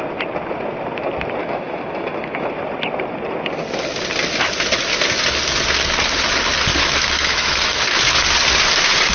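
Heavy rain falling, with separate drops ticking at first. About three and a half seconds in it thickens into a louder, hissing downpour.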